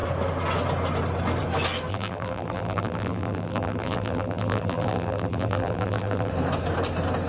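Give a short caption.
Komatsu PC200 crawler excavator travelling on its steel tracks: the diesel engine runs steadily while the track links clank over rocky ground in a continuous run of clicks.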